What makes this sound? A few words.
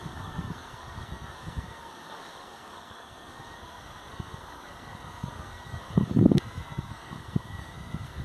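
wind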